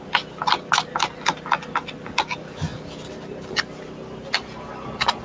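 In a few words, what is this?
knife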